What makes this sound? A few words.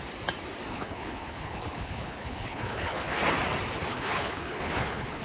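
tent fabric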